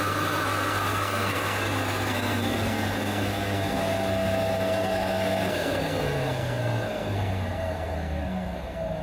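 Hoover Sensotronic 1400W vacuum cleaner motor winding down, its whine and hum falling in pitch as it slows, most plainly in the second half. It sounds rough and not too healthy as it runs down, a grumble the owner puts down to bearings that need greasing and a dirty commutator.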